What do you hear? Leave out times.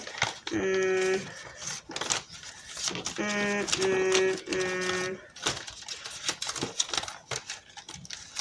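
Paper crinkling and rustling as a folded paper fortune teller is creased and pressed back into shape.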